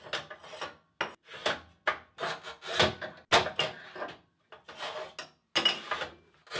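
Montolit Masterpiuma manual tile cutter scoring tile and breaking it off, one cut after another. The cutting wheel makes repeated scratchy strokes, about one a second, among sharper knocks of the tile snapping and being slid along the bed.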